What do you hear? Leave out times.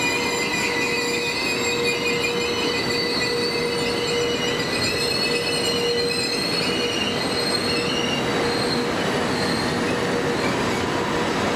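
Trenitalia Frecciabianca passenger train with an electric locomotive running past on the rails.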